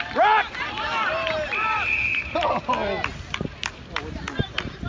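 Distant shouting voices of players and people on the sideline, with a short steady whistle blast about one and a half seconds in, typical of a referee stopping play, and a few sharp taps later on.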